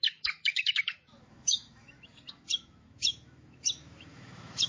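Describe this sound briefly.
Caged cucak kombo songbird singing: fast high trilled phrases broken up by many sharp single chirps.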